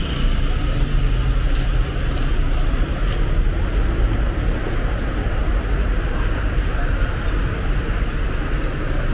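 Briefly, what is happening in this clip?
Street traffic: cars and motorcycles running and passing, a steady low rumble with a few faint clicks.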